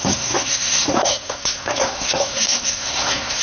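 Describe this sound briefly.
Whippet puppies scuffling about on loose wood shavings: a busy patter of small rustles and clicks from paws, with a few brief high whimpers and squeaks.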